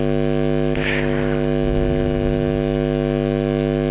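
Steady electrical mains hum with a faint click about a second in.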